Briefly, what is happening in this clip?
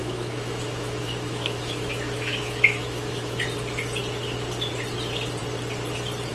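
Fish tank water dripping and trickling over a steady low hum from the tank's pump or filter, with many small drips and ticks.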